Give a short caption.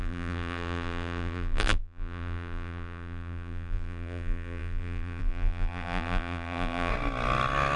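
ATV engine running under way, its revs rising and falling again and again, with heavy wind rumble on the microphone and rattling over rough ground.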